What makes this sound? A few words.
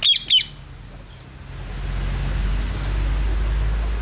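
parakeet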